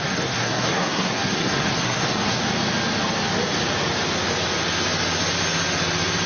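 Engine-room machinery of the steam sternwheeler Natchez running: a steady mechanical din with a low hum beneath a dense hiss.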